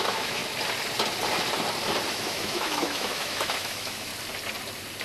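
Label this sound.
dump truck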